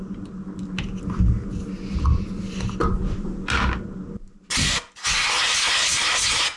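Light clicks and knocks as the chainsaw's air-filter cover is lifted off, with one sharp click about three seconds in. Then a compressed-air blow gun hisses in three blasts, a short one, a steady one of about a second and a half, and another short one at the end, blowing out the carburetor compartment.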